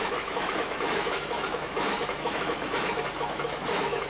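Train rolling along, its wheels clacking over the rail joints about once a second over a steady rumble.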